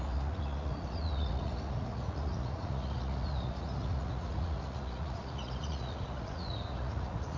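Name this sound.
bird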